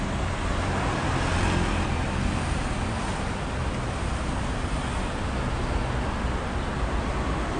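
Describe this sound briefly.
City street traffic: car engines running and idling, with steady road noise.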